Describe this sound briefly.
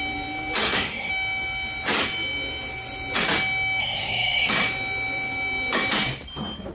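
Scissor-type vehicle lift raising an SUV.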